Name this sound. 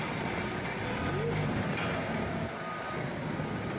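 forklift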